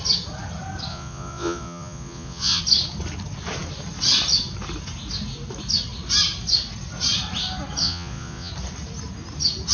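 Birds chirping: repeated short, high-pitched chirps, often in quick pairs, about one to two a second, over a steady high hiss.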